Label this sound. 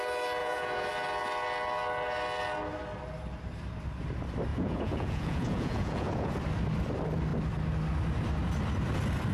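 train horn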